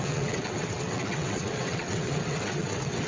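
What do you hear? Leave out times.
Tractor engine running steadily under load with a Hisarlar square baler working behind it, picking up and baling ryegrass: a loud, continuous mechanical clatter heard from the tractor's cab.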